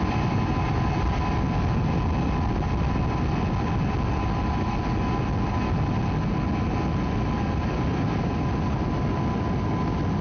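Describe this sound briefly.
Outboard motor of a boat running at high speed, a steady high whine over the heavy rush of wind and water heard from aboard the moving boat.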